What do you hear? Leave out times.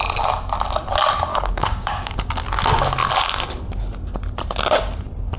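Hollow plastic dice-shaped candy containers being twisted and pried open by hand.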